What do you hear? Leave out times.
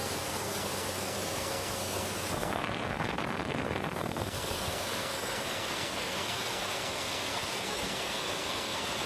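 Steady, loud cabin noise in the cockpit of a Cessna Grand Caravan on approach: the single turboprop engine and propeller running under the rush of airflow.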